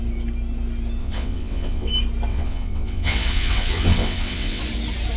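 Interior sound of a moving city bus: a steady low rumble with a constant drive hum. About three seconds in a loud hiss of air starts and keeps going, with a brief thump a second later.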